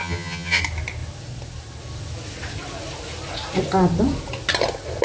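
Light clinks and taps of a small glass spice jar as ground spice is shaken out over raw fish fillets in a bowl: a few short clicks shortly after the start and a cluster again near the end.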